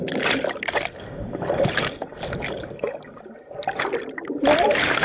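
Pool water churning and gurgling around an underwater camera in a waterproof case, muffled, in irregular surges; it dips quieter a little past halfway, then churns louder near the end.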